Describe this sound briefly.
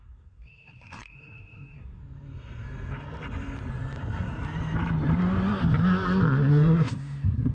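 A rally car approaches at speed on a gravel stage.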